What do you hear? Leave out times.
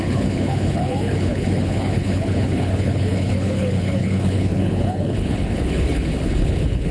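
Light aircraft engine droning steadily as heard inside the cabin of a skydiving jump plane in flight.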